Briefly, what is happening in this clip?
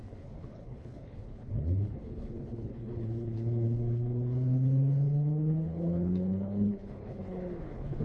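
Straight-piped Hyundai Tiburon's engine and exhaust, heard from inside the cabin while driving.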